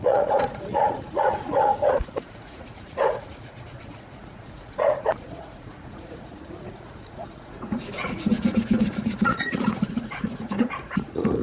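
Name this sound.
dog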